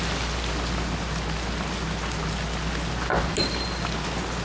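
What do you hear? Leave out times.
Steady rain falling.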